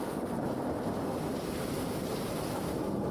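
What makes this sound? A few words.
thunder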